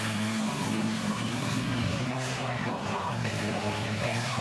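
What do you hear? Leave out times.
Several dirt-track race car engines running steadily at low revs.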